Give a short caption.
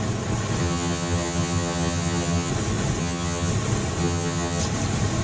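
Powdered dry fuel blown by compressed air through a hose into an open flame, burning as a big fireball with a steady rushing noise and low rumble.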